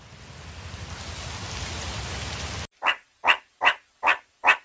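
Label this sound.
animal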